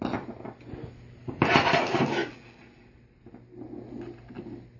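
Hard plastic trimmer starter parts being handled on a tabletop: a few clicks, then a clattering scrape about a second long starting about one and a half seconds in, then lighter handling noise.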